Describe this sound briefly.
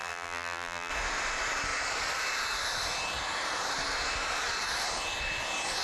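Cordless stick vacuum on its highest setting, its powered brush head pushed back and forth over carpet: a steady rush of air under a thin high whine.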